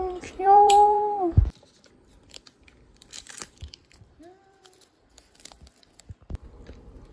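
A woman's long, drawn-out "wow" of delight, then faint scattered clicks and crinkles of items being handled, with one brief voiced sound about halfway through.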